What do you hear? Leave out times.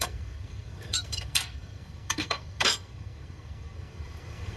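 Small metal parts and tools clinking and clicking, a scattering of sharp metallic knocks over a steady low rumble.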